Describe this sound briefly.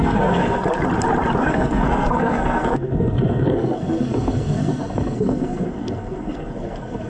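Underwater sound picked up by a dive camera: a steady, rushing water noise.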